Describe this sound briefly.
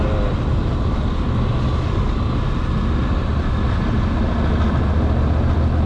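Motorcycle engine running steadily under way, a low hum with an even rush of noise over it.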